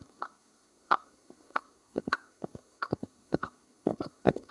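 A string of about fifteen short, sharp clicks and pops, spaced unevenly and coming faster in the second half.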